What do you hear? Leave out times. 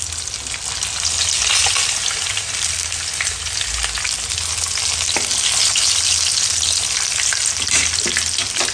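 A whole fish shallow-frying in hot oil in a nonstick pan.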